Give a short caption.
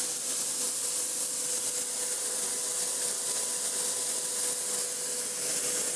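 Machinery of a filler masterbatch granulating line running steadily, with a vibrating sieve screening the pellets: a loud, even machine hum with one constant tone over a continuous hiss.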